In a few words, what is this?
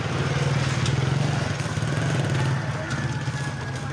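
vehicle engine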